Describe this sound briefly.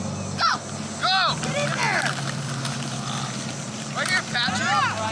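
Young football players shouting and calling out in short bursts during a practice play.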